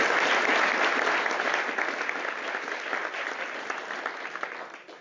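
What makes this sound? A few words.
applause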